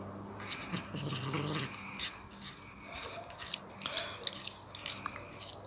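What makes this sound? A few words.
cat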